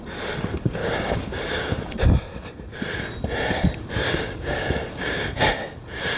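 A hiker breathing hard in quick, rhythmic breaths while climbing a steep rock slab, short of breath from the ascent. Footsteps and knocks on the bare rock come between the breaths, with one heavy thump about two seconds in.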